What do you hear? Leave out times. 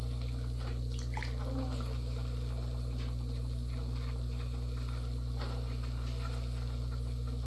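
Electric pottery wheel motor humming steadily while it spins, with faint wet clicks and squishes from hands working the clay.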